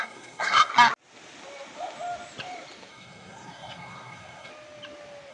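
Domestic geese honking, several loud calls in quick succession that cut off suddenly about a second in. Quieter, scattered calls from chickens and other farmyard fowl follow.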